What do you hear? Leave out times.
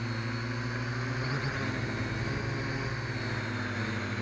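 FPV quadcopter's electric motors and propellers buzzing, the pitch rising and falling as the throttle changes, with brief dips where the throttle is cut.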